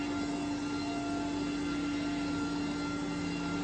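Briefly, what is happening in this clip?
Mercury CNC router spindle whining steadily as a 50 mm four-wing surfacing cutter skims the spoil board 0.5 mm deep, with the rushing noise of the cut.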